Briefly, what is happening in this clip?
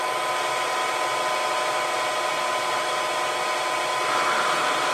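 Metal lathe running with a steady gear whine while a large twist drill in the tailstock bores into the spinning metal workpiece.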